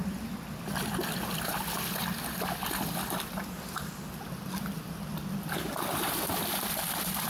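A dog wading through shallow stream water, its legs sloshing and splashing with each step, in many short splashes from about half a second in.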